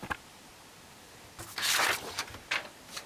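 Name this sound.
handling noise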